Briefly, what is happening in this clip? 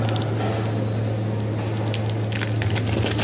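Plastic packet of cornflour crinkling as it is handled and opened, over a faint steady electrical hum.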